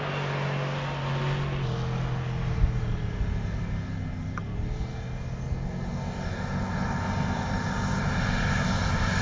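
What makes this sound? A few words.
vehicle engine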